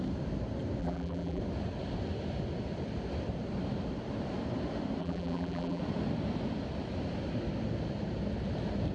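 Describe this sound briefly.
Steady rush of surf breaking on the beach, swelling and easing slowly, with some wind on the microphone.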